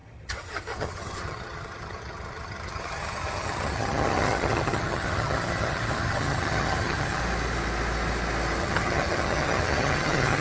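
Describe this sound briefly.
Electric winch on a Mercedes Sprinter's front bumper hauling the stuck van forward by its cable, with the van's engine running.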